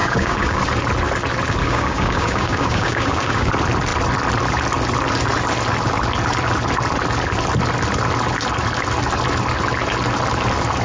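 Drumstick and shrimp curry (kuzhambu) simmering in the pot: a steady bubbling with scattered small pops, cutting off suddenly near the end.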